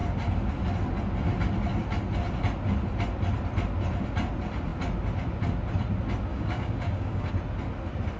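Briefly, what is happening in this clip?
MBTA Green Line light-rail train running on the rails, heard from inside the car.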